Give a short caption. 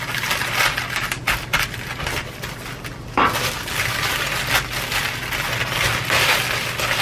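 Baking paper crinkling and rustling in quick, irregular crackles as it is folded and pressed tightly around a sandwich.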